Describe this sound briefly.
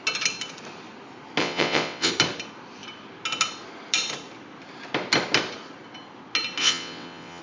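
Metal hand tools and parts clicking and clinking in short, irregular clusters with quiet gaps between, some strikes ringing briefly.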